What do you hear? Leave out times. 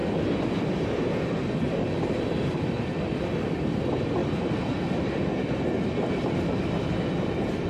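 Freight train of coal cars rolling past close by, with steady wheel-on-rail noise.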